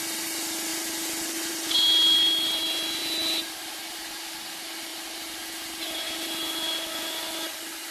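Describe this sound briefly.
Three-head CNC wood lathe carving flutes along turned wooden balusters.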